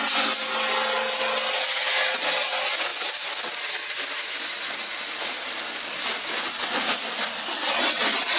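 Double-layer quartz color sorter running: a steady, dense rattling hiss of quartz stone streaming through its feed trays and chutes.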